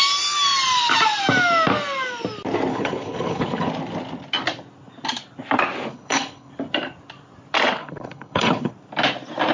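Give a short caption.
Compact handheld trim router running with a high whine that wavers a little as it cuts along the edge of a curved wooden table leg.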